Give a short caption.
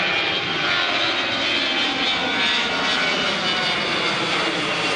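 Twin-engine jet airliner climbing out after takeoff and passing overhead.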